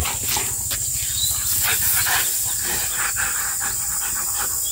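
Siberian huskies panting quickly while they wrestle in the grass, with faint scuffling. Quiet throughout.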